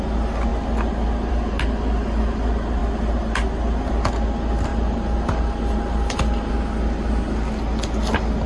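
Plastic Blu-ray case being handled and snapped shut: a scatter of sharp clicks and taps, the loudest a little under three and a half seconds in, over a steady low hum.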